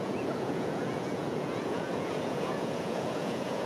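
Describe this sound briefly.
Steady noise of surf and wind at the beach, with a few faint short high chirps over it.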